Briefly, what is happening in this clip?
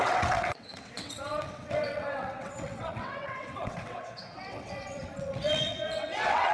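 Basketball bouncing and thudding on a gym floor, with players and spectators calling out in the echoing hall.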